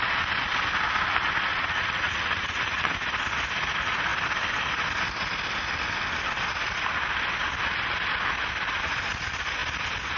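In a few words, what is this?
rain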